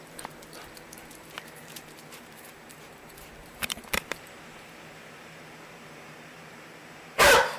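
Black standard poodle gives one loud, short bark near the end, after a few short sharp clicks about halfway through.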